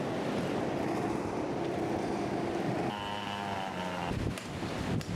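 Steady wind and rain noise with an engine droning under it. Near the end come a few sharp knocks: a machete chopping into fallen pine branches.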